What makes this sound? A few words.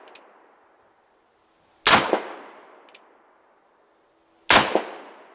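revolver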